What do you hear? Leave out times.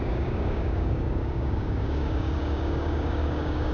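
Motorcycle engine running steadily at cruising speed, with a low steady drone and wind rush on the microphone.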